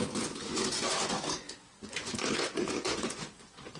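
Cardboard shipping box being opened by hand: irregular crackling, scraping and knocking of cardboard, with a short pause about halfway through.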